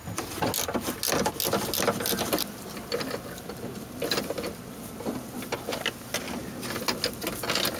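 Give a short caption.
Ratchet wrench with a T50 Torx bit clicking in rapid bursts of strokes, working loose a tight seat belt mounting bolt, with hands and tool knocking against the trim.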